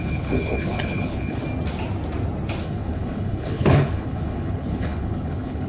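A short thump at the start and a louder knock about three and a half seconds in, over a steady low hum.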